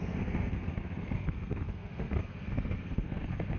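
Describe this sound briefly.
Cruiser motorcycle engine running steadily at road speed, heard from the rider's seat, mixed with wind rushing over the microphone.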